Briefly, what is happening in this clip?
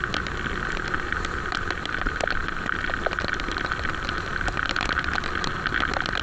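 A vehicle on the move in the rain: a steady running hum with many irregular sharp ticks, like raindrops striking close to the microphone.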